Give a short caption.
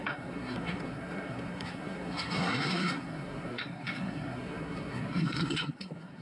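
Steel tire irons clinking and knocking against a steel wheel rim as a tire bead is levered on by hand: irregular sharp metallic clicks.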